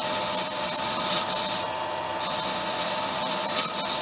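Metal lathe boring out the inside of a chuck insert: a steady scraping hiss from the boring bar cutting, over a steady hum from the running lathe. The cutting hiss breaks off briefly about two seconds in and again near the end.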